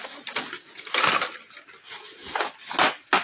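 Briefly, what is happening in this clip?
Machete chopping through bamboo and undergrowth: a string of sharp cracks and snaps at an uneven pace, with dry bamboo leaf litter and brush rustling between strikes.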